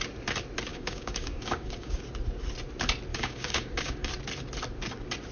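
A deck of oracle cards being shuffled by hand: a run of quick, irregular soft clicks and slaps as the cards are worked through.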